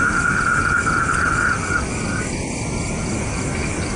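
Crickets and other night insects calling faintly: a steady trill that breaks off about two seconds in, over a fainter high-pitched insect buzz that keeps on.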